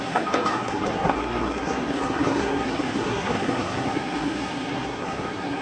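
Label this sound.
reversing alarm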